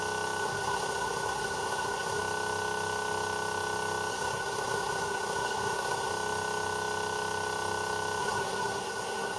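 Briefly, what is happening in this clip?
TWO STAR HT25L-15A 12 V DC reciprocating-piston air compressor running steadily under load, with an even drone that holds one pitch throughout. It is late in filling its air tank, working against a pressure of about 7 to 8 kg/cm².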